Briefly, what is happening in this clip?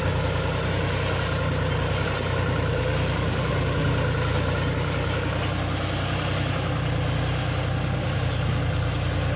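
John Deere 5105 tractor's three-cylinder diesel engine running steadily under load while pulling a mouldboard plough.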